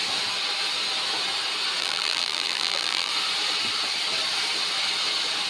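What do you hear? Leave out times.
Sawmill band saw running and cutting steadily through dry logs fed by hand: a loud, even hiss of the blade in the wood over a steady low machine hum.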